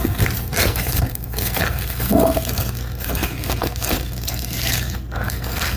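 Clear plastic shrink wrap crinkling and tearing as it is peeled off a cardboard booster box by hand, in a run of irregular crackles and snaps.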